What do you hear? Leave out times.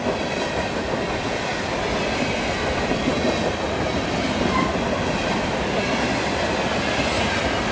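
Railroad cars rolling past, their wheels clattering steadily over the rail joints.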